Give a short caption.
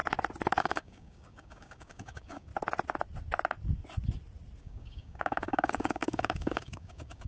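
Chef's knife cutting a fresh carrot on a wooden cutting board: crisp crunches through the carrot and quick taps of the blade on the board, in runs of rapid strokes with short pauses between.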